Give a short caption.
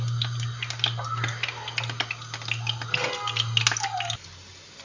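Hot oil crackling and sizzling in a frying pan over a steady low hum.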